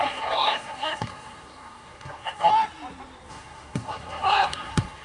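Shouts from players on a football pitch calling to each other, with a few dull thuds of the ball being kicked.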